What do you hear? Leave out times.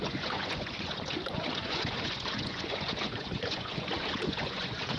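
Water splashing and slapping against the bow of a moving canoe on choppy water, a steady rush full of small crackles, with wind buffeting the microphone.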